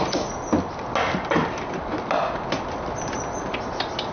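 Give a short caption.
Sharp plastic clicks and knocks from a Mercedes CLK W208's door card being pulled at by hand to free it from the door.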